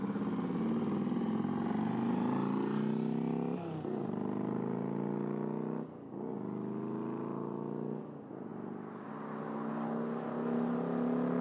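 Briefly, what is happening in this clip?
Yamaha XV750 Virago motorcycle's V-twin engine, revving up and dropping sharply in pitch several times.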